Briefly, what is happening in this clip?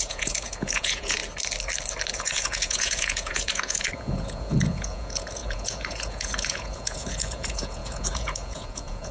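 Shiba Inu puppy biting and chewing food close to the microphone.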